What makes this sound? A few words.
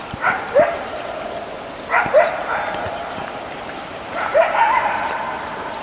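coyote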